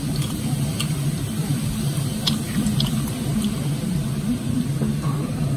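Fingers pressing and pulling apart a sticky, sauce-coated grilled chicken wing: soft wet squelches and a few sharp sticky clicks as the meat tears from the bone, over a steady low hum.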